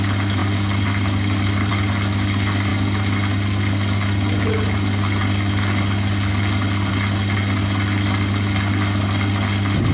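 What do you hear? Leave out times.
Aquarium pump humming steadily, a low even hum.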